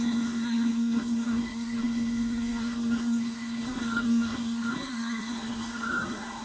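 MINGDA MD-6C FDM 3D printer running a print: its stepper motors whine in rapid short chirps and in long tones that glide up and down in pitch as the print head speeds up and slows, over a steady low hum.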